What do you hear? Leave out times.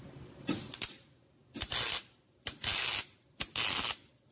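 MIG welder laying short stitch welds on steel.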